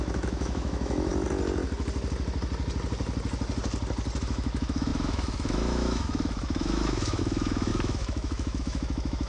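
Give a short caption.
Dirt bike engine starting.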